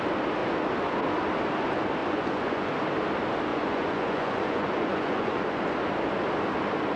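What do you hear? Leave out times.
Steady rushing roar of the churning tidal rapids of the Reversing Falls, going on without a break.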